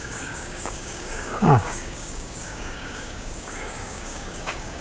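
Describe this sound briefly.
Insects chirring steadily at a high pitch in the outdoor background, with scattered faint clicks.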